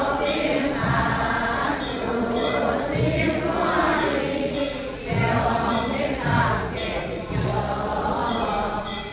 Taipei, Taiwan - Chant Buddhist scriptures
Taipei City, Taiwan